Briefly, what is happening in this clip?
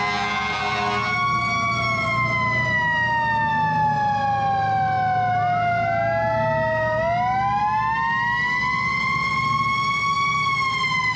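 Fire engine siren wailing: it rises, falls, winds up again.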